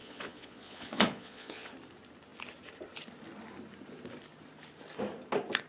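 Sharp metal clicks and knocks as a new Model A starter drive is handled and slid onto the starter's armature shaft. The loudest click comes about half a second in, and a few smaller ones come near the end.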